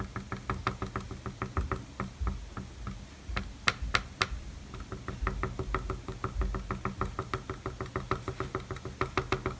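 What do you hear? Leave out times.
Cotton swab (Q-tip) dabbing watercolour dots onto a canvas.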